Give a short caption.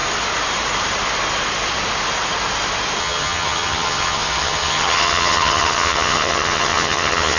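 Band sawmill running and cutting through timber: steady loud machine noise of the blade and motor, its level shifting a few times as the cut changes.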